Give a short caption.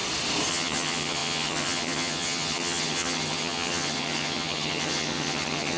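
JR Freight EF66 electric locomotive and its long string of container wagons passing at speed.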